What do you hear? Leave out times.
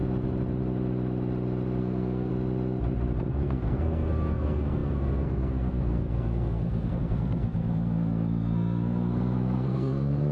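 2019 Yamaha MT-09's 847 cc inline-three through an Akrapovic carbon full-system exhaust with no dB killer, under way: it cruises steadily.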